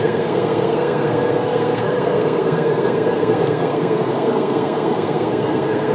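Steady mechanical whooshing drone with a hum, like car-wash machinery running, with a faint high tone coming and going and one short click about one and a half seconds in.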